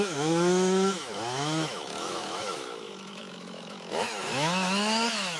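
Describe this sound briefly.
A large Stihl two-stroke chainsaw cuts through the trunk of a big tree.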